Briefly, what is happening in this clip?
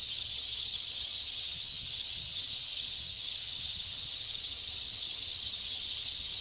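Steady buzzing chorus of insects outdoors, with a faster pulsing, higher trill that comes and goes. Low rumbles are heard now and then.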